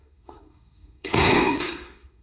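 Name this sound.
headboard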